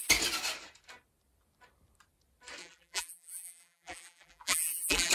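Remote-control Grave Digger toy monster truck's electric drive motor and gears whirring in about four short bursts of roughly a second each as it is driven across the carpet.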